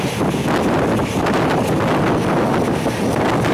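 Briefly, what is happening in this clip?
Loud, steady rush of wind over the microphone, mixed with the running noise of an Indian Railways train moving along the track, heard from a window of the train.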